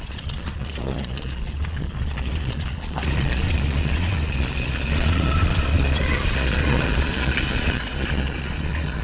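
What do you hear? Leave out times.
Heavy wind buffeting on the camera microphone mixed with the rumble and rattle of a mountain bike riding fast over a gravel dirt track.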